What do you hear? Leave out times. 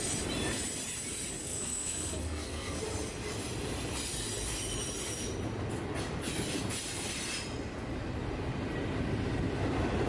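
Double-stack container cars rolling past on a curve: a steady rumble of steel wheels on rail, with high-pitched wheel squeal that comes and goes several times.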